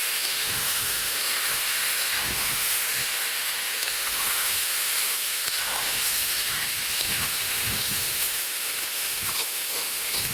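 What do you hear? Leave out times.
Chunks of lamb and pork frying in rendered fat in a kazan, a steady sizzling hiss, stirred with a spoon with scattered soft low knocks. This is the first stage of plov, browning the meat.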